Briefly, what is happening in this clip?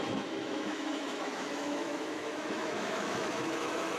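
NS Sprinter electric commuter train running past along the platform, with wheel and rail noise and a faint whine rising slightly in pitch.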